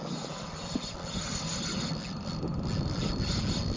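Low rumbling wind-and-boat noise out on the open sea, without clear pitch, getting a little louder partway through.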